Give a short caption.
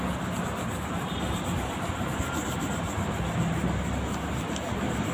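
Red oil pastel scrubbing back and forth on paper as a ladybird's shell is coloured in, over a steady low background hum.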